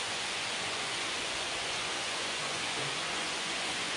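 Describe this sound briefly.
A steady, even rushing noise, like running water, unchanged throughout.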